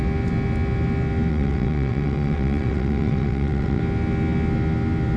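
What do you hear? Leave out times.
Steady engine and airflow noise inside the cabin of a Boeing 737-800 climbing after takeoff, its CFM56-7B turbofans giving several steady droning tones over the rush.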